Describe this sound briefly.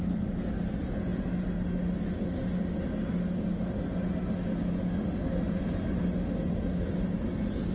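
A freight train of open-top gondola cars rolling steadily past: a continuous, even rumble of wheels on rail.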